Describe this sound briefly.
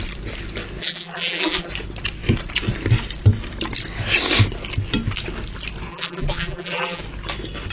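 Close-up eating sounds: wet clicks and squishes of fingers working rice and dal on the plates, with chewing and lip-smacking.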